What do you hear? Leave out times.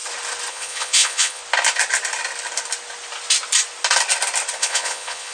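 Runs of small, sharp clicks and taps from a screwdriver and fingers working the small screws out of an iMac's LCD panel frame, in clusters with short pauses between.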